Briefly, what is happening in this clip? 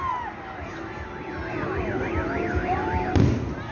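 Fireworks going off.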